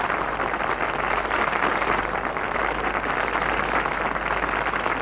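Studio audience applauding, a steady wash of many hands clapping.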